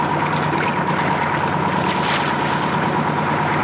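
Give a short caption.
Lobster boat's inboard engine running steadily, with a steady high-pitched whine over it and a few light knocks.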